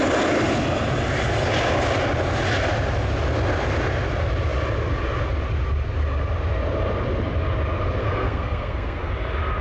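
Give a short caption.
Jet airliner's engines passing close.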